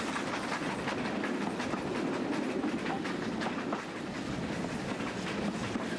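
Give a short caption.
Steam-hauled passenger train running along the line, heard from a carriage window.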